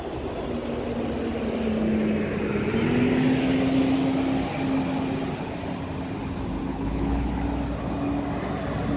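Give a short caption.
Street traffic with a bus engine coming up close.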